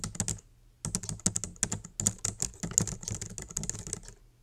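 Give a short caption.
Rapid, continuous tapping on the keys of a Logitech wireless keyboard, with both hands pressing random keys and a few brief pauses.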